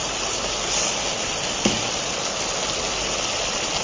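Shrimp cooking in coconut milk in a pot on the stove, a steady sizzle, with one small tap about two seconds in.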